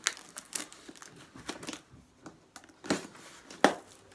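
A package being opened by hand: the packaging crinkles and tears in a run of irregular sharp crackles, the loudest near the end.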